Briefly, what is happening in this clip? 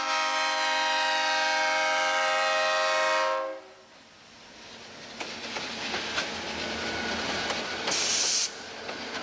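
SOO Line diesel freight locomotives approaching with a steady engine rumble.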